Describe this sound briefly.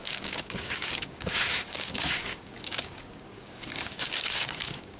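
Plastic cereal bag crinkling and rustling in irregular bursts as a Bengal kitten grabs and tugs it against a person's hand.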